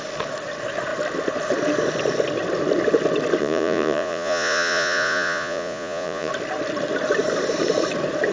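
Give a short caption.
Scuba diver breathing through a regulator underwater.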